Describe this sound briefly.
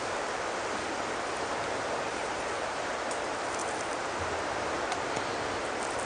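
Steady rushing of running water.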